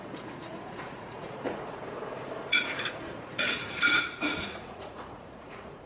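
Ceramic plates and tableware clinking against each other a few times, loudest in a cluster past the middle, over a low room murmur.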